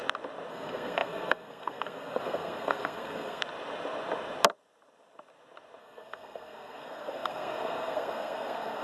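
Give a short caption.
Heavy rain pouring steadily.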